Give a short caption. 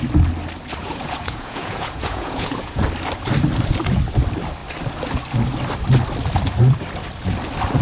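Double-bladed paddle strokes splashing and churning the water beside a sit-inside kayak paddled at racing pace, in a fast irregular run of splashes and knocks, with wind buffeting the microphone.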